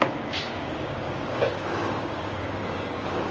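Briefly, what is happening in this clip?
Low, steady background room noise with three faint, short clicks spread through it.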